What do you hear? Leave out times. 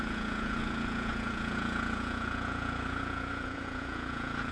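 Allis-Chalmers HB-112 garden tractor's engine running steadily while it drives a 48-inch Sweepster rotary broom through snow. A steady high whine sits over the engine the whole time.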